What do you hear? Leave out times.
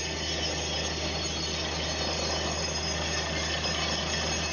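Borehole drilling rig running steadily with a deep, even hum. Over it comes a continuous hiss and splash as water and cuttings are blown out of the borehole at the wellhead, a sign that the bit has reached water.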